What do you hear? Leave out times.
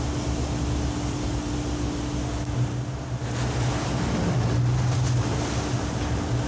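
Steady machinery drone of an offshore oil platform: a constant low hum with one unchanging tone, over sea water washing around the platform's lower deck and some wind on the microphone.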